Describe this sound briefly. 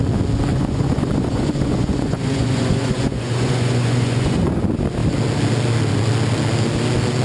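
Tarot 690S hexacopter's electric motors and propellers whirring, picked up by a camera mounted on the craft, with wind rushing over the microphone.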